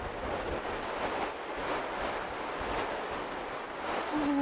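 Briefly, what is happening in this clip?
Rough Atlantic surf breaking steadily, mixed with strong wind buffeting the microphone.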